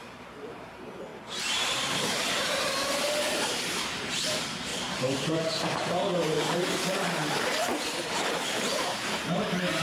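Radio-controlled monster trucks' electric motors whining as they launch and race down the track, coming in suddenly about one and a half seconds in, with a few sharp knocks as the trucks hit the ramps. Voices shout over it in the second half.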